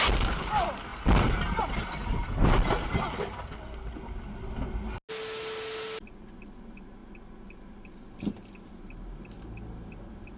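A car collision recorded from the struck car: a loud crash a fraction of half a second in, then more heavy knocks and scraping over the next few seconds over road noise. About four and a half seconds in comes a second-long burst of TV static with a steady tone, followed by quieter traffic sound and a faint high beep about twice a second.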